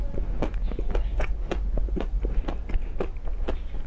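A person chewing food close to a clip-on microphone: sharp, irregular wet mouth clicks about four times a second, over a steady low hum.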